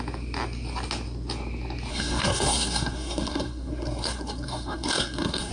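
A boxed wax warmer being unpacked by hand: scattered sharp clicks and crinkling packaging, loudest about two and a half seconds and five seconds in.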